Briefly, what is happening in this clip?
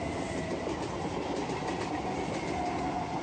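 Indian Railways EMU local train sounding a long steady horn blast, a brief break.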